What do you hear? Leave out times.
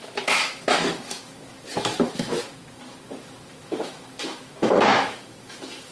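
Knocks and clatter of objects being handled in a wooden box on a worktop: about a dozen short, sharp knocks, unevenly spaced.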